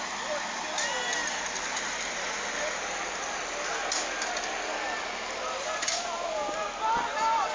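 Indistinct voices of people in the street, calling and chatting over a steady rushing noise. There are two sharp clicks, about three and a half and five and a half seconds in.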